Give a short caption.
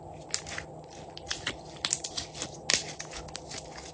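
Glossy slime squeezed and stretched by hand.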